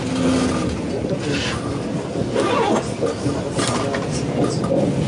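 Interior running noise of an Intercity 2 Twindexx double-deck coach rolling slowly into a station: a steady low rumble with scattered clicks and knocks, and brief faint voices of other passengers.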